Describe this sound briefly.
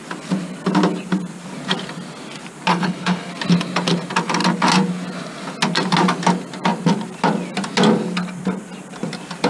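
Flat screwdriver prying and scraping at a crushed computer's metal case and parts.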